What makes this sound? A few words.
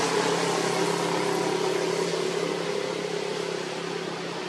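motor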